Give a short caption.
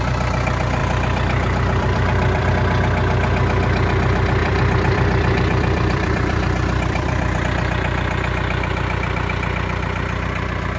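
Mitsubishi MT23 compact tractor's four-cylinder diesel engine idling steadily.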